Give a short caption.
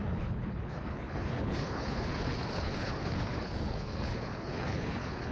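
Wind buffeting a GoPro's microphone as a skier runs fast down a groomed piste: a steady, loud rumble, with the skis hissing and scraping over hard-packed snow.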